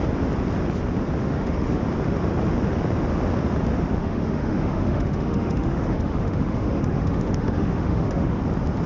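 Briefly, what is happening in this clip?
Wind rushing over a camera mounted outside a Cessna 152 in flight, mixed with the steady running of its engine and propeller.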